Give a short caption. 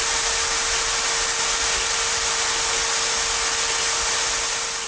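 An electric power tool's motor running and spinning up.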